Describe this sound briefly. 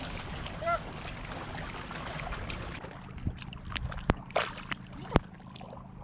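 Wind rumbling on the microphone and water noise at sea.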